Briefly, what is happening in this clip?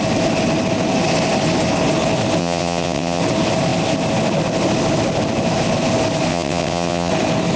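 Steady drone of a survey aircraft's engines heard from inside the cabin, with a constant low hum and a steady mid-pitched tone.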